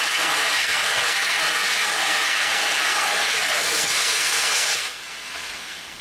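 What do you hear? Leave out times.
Pressure sandblaster blasting abrasive through its hose nozzle onto a steel moped frame.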